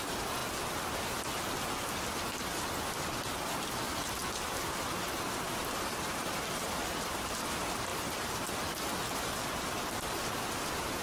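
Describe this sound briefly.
Steady rain falling on a garden's broad, glossy leaves, an even hiss with single drops ticking sharply here and there.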